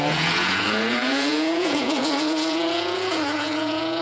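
Apollo Project EVO's V12 engine at full throttle, accelerating away hard with its pitch climbing through the gears and dropping at upshifts about two seconds in and again near three and a half seconds.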